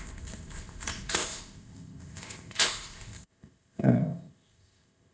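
Clear plastic wrapping rustling and crackling as it is handled around a new 5-micron sediment filter cartridge. About four seconds in, a short hollow knock as the cartridge is set into a blue plastic filter housing.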